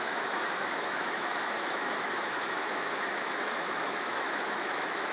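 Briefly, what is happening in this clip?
Heavy downpour.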